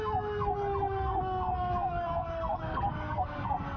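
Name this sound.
siren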